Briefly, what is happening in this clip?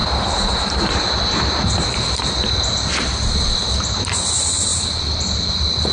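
Evening insect chorus: a steady high-pitched trill that never lets up.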